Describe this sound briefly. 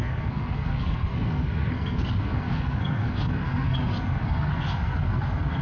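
Acorn woodpecker calling.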